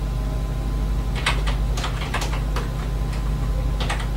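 Marker pen writing on a whiteboard: a few short scratchy strokes from about one and a half seconds in, and again near the end.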